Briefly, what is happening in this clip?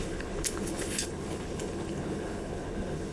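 Small clicks and taps of the plastic shell and internal parts of a ROCCAT Kain 202 mouse being handled and pried apart with small tools, scattered sharp ticks over a faint steady hum.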